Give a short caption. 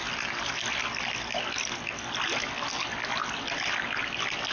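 Continuous trickling and babbling of running water, like a small stream, made up of many small irregular splashes.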